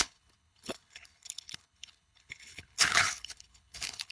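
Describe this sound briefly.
Green tape being peeled and ripped off a stack of plastic card toploaders in several short tearing pulls, with faint clicks between them.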